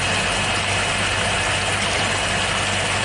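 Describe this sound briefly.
Water running steadily through shallow abalone nursery tanks over a low, steady machine hum.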